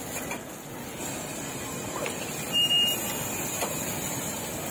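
Street-food stall ambience: a steady din with a few light knocks, and a short high squeal about three seconds in.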